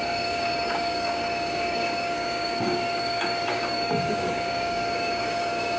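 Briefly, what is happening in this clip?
Aerated fish holding tank: a steady machine hum with a high whine over bubbling, churning water. A few short splashes and knocks come as a dip net works the tank.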